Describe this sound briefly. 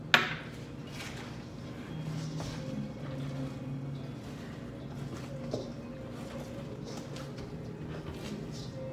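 Hands working chapati dough in a stainless-steel mixing bowl.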